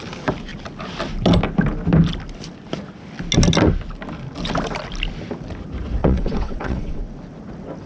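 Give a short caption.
Knocks and handling noises on a fishing kayak as a freshly caught snapper and its line are handled: a handful of sharp thumps over a low background hiss.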